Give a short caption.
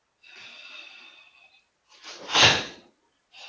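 A karateka performing a kata alone: a run of short, sharp, forceful exhalations timed with the techniques, with the snap of the gi and bare feet on foam mats, plus a few longer hissing breaths.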